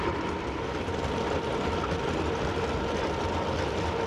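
Steady drone of underground coal-mine machinery: an unbroken rumble with a faint steady whine over it.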